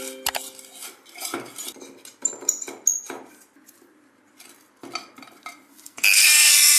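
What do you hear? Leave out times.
A few light knocks and taps.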